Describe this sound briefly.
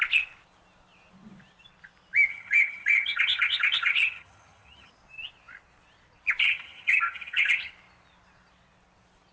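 Songbird singing.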